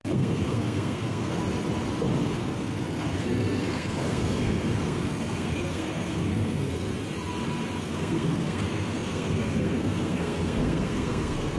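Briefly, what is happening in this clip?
Sawmill log infeed line running: log deck and chain conveyors moving logs, a steady mechanical din with no let-up.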